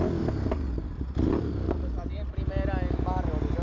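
Ducati Monster 937's 937 cc Testastretta V-twin idling with an uneven, loping beat, like a little horse galloping.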